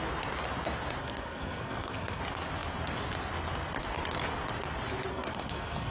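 Wind rushing over the camera microphone as a storm approaches, with scattered crackling clicks coming irregularly, more of them around the middle.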